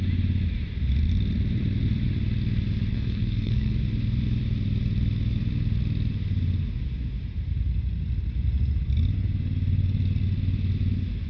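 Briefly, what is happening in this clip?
Argo amphibious ATV on Adair tracks driving through mud, its engine running with a steady low drone.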